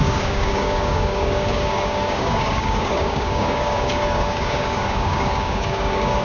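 A JR East 115 series electric train standing at a platform with its doors open, its on-board equipment giving a steady hum and low rumble with a few steady whining tones.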